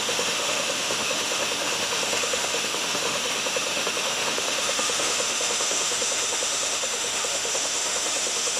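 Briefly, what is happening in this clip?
Metal lathe running steadily while a small boring bar cuts inside a hole in the cylinder blank, squaring and flattening the hole's bottom.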